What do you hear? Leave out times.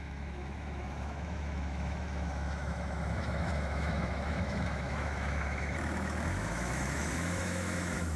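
Bobcat S570 skid steer's diesel engine running steadily.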